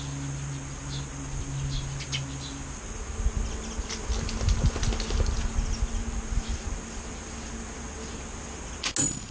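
A soft rubber slingshot pellet striking at a brown-eared bulbul on a metal rack: one sharp, loud crack near the end with a brief high ring after it. Before it, low rumbling with scattered light clicks.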